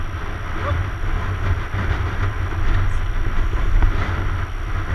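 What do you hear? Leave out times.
Steady wind rumble on the microphone of a camera riding on a moving mountain bike, with a continuous hiss of bicycle tyres rolling on asphalt.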